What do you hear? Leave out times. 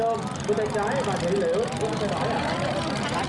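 Crowd of spectators shouting and cheering over a steady low drone of boat engines.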